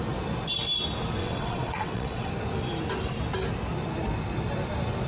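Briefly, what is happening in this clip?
Steady street traffic noise.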